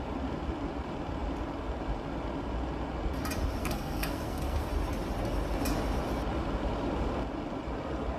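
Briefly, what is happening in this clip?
Steady low rumble of background noise.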